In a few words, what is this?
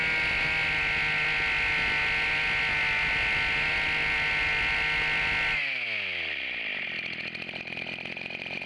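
brush cutter engine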